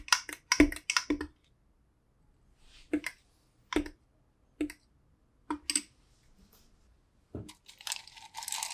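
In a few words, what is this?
spoon in glass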